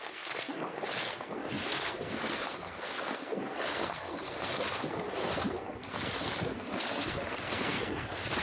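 Legs wading through shallow lake water, each stride splashing and sloshing, the strides coming a little under a second apart.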